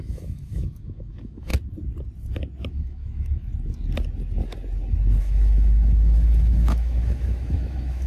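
Low, uneven rumbling noise that swells and fades, loudest about five and a half to seven and a half seconds in, with several sharp clicks, the clearest about one and a half and six and a half seconds in.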